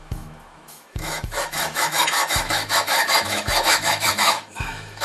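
Hacksaw cutting grooves into a steel footpeg clamped in a vise: quick rasping strokes, about four or five a second. The strokes start about a second in, stop briefly near the end, then resume.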